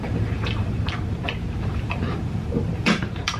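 Close-miked chewing of a mouthful of curry, with soft wet mouth clicks scattered through it and two sharper smacks near the end.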